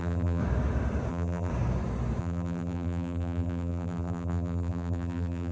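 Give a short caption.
Steady road traffic: cars and trucks driving slowly past through standing floodwater on a flooded city road, engines and tyres blending into a continuous noise.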